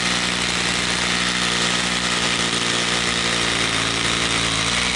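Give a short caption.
Cordless Makita SDS hammer drill with a 14 mm bit boring into asphalt tarmac, running steadily.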